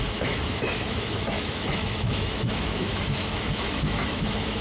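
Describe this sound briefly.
Passenger train heard from aboard a coach as it pulls out and gathers speed.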